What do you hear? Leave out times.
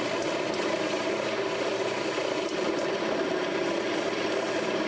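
Bench drill running a step drill bit into the hat of a cast-iron brake rotor, cutting a new lug hole: a steady, rough grinding of the bit on metal.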